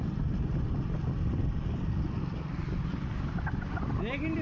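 Wind rumbling heavily on the microphone of a moving two-wheeler. Near the end, a person's voice calls out briefly.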